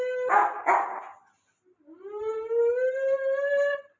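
Rottweiler howling: two long, drawn-out howls that rise slightly in pitch, with a short rough burst between them about half a second in.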